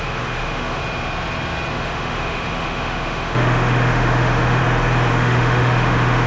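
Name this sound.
tractor engine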